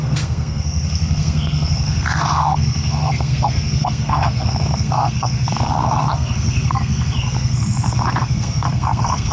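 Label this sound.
hen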